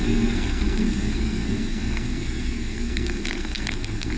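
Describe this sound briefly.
Automatic drive-through car wash in operation: water spraying and rotating brushes working over the car. A steady low rumble runs under many sharp spatters and ticks of water hitting close by.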